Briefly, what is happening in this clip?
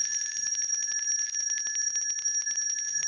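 A small red handbell rung rapidly.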